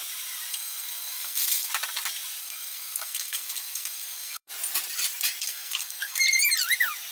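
Steady hiss with light clicks and clinks of metal tongs against the tin as a roast chicken is lifted off its upright stand. Near the end come a few high squeaky chirps that rise and fall.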